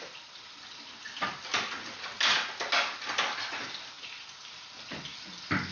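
Kitchen clatter: a series of knocks and clicks from things being handled, the loudest about two seconds in, over a faint steady hiss.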